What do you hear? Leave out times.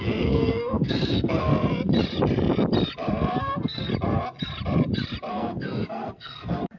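Donkey braying.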